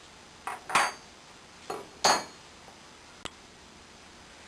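Steel hand tools and rod being handled at a bench vise: a few sharp metallic clanks, the loudest two about a second apart with a brief ring after the second, then a faint click.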